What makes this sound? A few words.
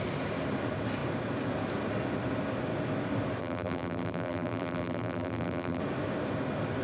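electric train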